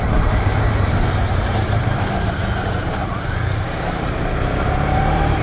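Motorcycle engine running steadily under way, a low hum with an even rush of noise over it.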